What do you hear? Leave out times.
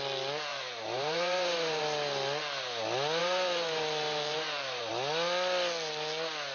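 Two-stroke chainsaw at high revs driving a mini power-gouge mill attachment that cuts a channel along a log.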